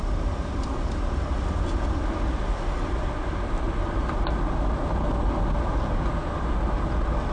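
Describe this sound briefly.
Car engine and road noise heard from inside the moving car's cabin: a steady low rumble.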